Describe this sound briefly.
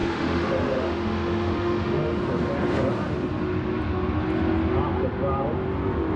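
Two Mopar drag cars rumbling at the starting line.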